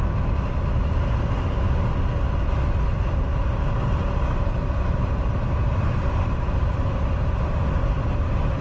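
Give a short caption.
Semi truck driving at steady speed: a constant low engine drone and road rumble with a faint steady whine above it.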